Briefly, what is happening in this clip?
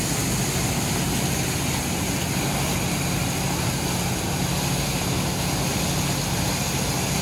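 Sea Ray 360 Sundancer cruiser's inboard engines running steadily under way, a low even drone, over the rush of the churning wake.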